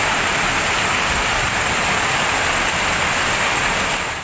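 Steady rushing of muddy flash-flood water surging in a torrent. It drops away sharply near the end.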